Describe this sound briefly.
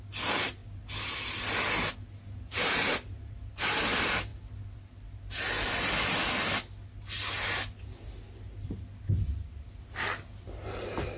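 Aerosol spray can hissing in about six short bursts.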